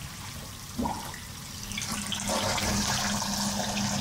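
Cream and flour cooking down in a pan of ghee, sizzling: the ghee has separated from the milk solids. The sizzling is soft at first, with one light knock about a second in, and gets louder and more hissing from about two and a half seconds in.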